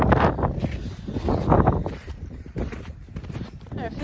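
Horses walking over snowy ground close by, their hooves making irregular noisy bursts, with wind rumbling on the microphone.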